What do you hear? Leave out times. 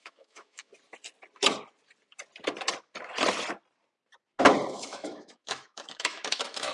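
Pokémon card box packaging being handled: irregular clicks, taps and crinkly rustles of cardboard and plastic.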